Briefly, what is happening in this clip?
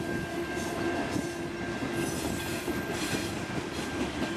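Freight train cars (tank cars and covered hoppers) rolling past close by, a continuous rumble and clatter of steel wheels on the rails with occasional knocks, and a steady ringing note running through it.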